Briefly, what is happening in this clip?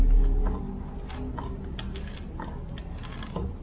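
Wooden furniture leg being screwed by hand into its metal mounting plate: faint, irregular clicks and scrapes of the threaded leg turning.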